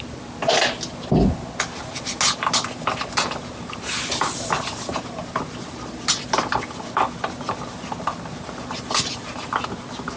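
Wooden craft stick stirring paint in a thin plastic cup, tapping and scraping against the cup's sides in faint, irregular ticks. One dull thump just under one and a half seconds in and a brief soft hiss a few seconds later.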